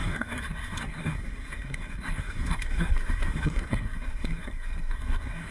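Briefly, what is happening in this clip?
Wind buffeting the microphone on a downhill mountain bike ride, with tyres rolling over gravel and dirt and the bike rattling and knocking over bumps throughout.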